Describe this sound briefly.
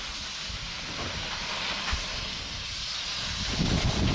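Compressed-air paint spray gun with a paint cup, hissing steadily as it sprays, with a low rumble underneath.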